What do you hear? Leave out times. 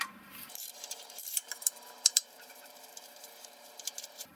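Socket wrench working the oil pan drain bolt: a scatter of short metallic clicks and clinks in several bunches as the bolt is loosened.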